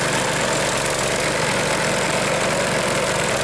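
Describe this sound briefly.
A Rotakt walk-behind mower's small petrol engine running steadily at working speed while cutting tall grass.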